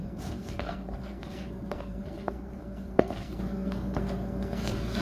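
Metal spoon stirring a banana-and-egg batter in a plastic bowl: soft scraping with scattered light clicks of the spoon against the bowl, and one sharper knock a little after three seconds in.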